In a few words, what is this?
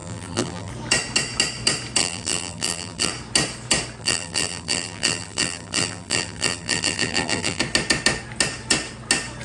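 spoon stirring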